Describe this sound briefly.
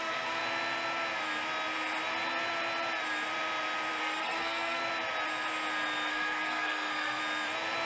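Portable belt sander clamped upside down in a vise, running while the curved edge of a maple paddle is sanded on its belt. It makes a steady motor whine over a sanding hiss, and the pitch wavers slightly.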